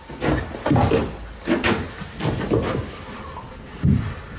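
Pine timber pieces being handled and set against a wooden stair frame: a run of light wooden knocks and scrapes, with a firmer knock near the end.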